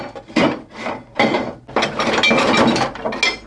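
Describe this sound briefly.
Lengths of steel tubing and bar stock being shifted and dragged against each other in a metal scrap bin: a quick, irregular run of scraping clatters.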